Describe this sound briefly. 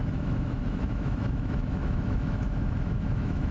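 Steady cabin noise of a car driving on a wet road: a low engine and road rumble with tyre noise, heard from inside the car.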